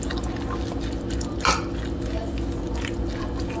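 Metal spoon stirring and mixing a rice and bean bowl in a ceramic bowl: soft squishing of the food, with one sharp clink of the spoon against the bowl about one and a half seconds in.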